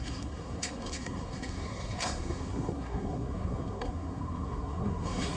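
A match and matchbox being handled: a few sharp clicks and knocks, the loudest about two seconds in, then a short scratchy hiss near the end as the match is struck, over a steady low room rumble.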